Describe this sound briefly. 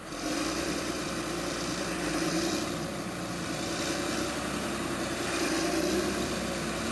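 TerraGator 8133 self-propelled slurry injector's diesel engine running steadily as the machine moves across the field.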